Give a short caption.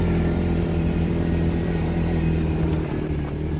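CFMoto CForce 400 ATV's single-cylinder four-stroke engine running under way.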